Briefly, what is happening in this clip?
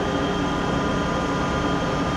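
Monarch 10EE toolroom lathe starting up.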